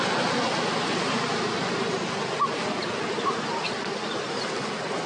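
Steady outdoor background noise with an insect-like buzz, slowly fading, broken by a few brief faint chirps around the middle.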